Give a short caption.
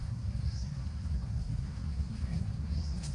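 Outdoor ambience: a steady high insect drone.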